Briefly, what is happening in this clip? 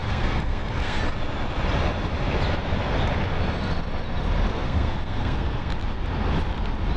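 Wind buffeting the microphone: a loud, constant low rumble with a rushing hiss over it.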